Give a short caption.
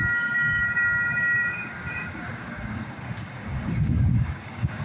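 Railroad crossing warning bells ringing steadily: a fainter bell first.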